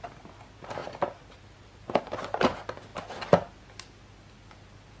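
Hard plastic dental impression trays handled and knocking against each other and the cardboard kit insert: a scattering of short clicks and taps, then quiet handling after about four seconds.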